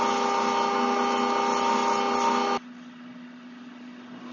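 Wood lathe running with a steady whine while abrasive is held against a spinning wood-and-resin bowl, adding a hiss of sanding. The sound cuts off abruptly about two and a half seconds in, leaving only a faint low steady hum.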